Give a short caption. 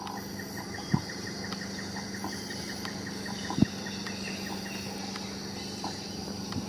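Steady high-pitched chorus of forest insects.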